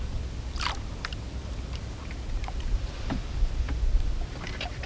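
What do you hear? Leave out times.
Water splashing and sloshing around a small outrigger canoe as it is paddled, in short irregular splashes over a steady low rumble.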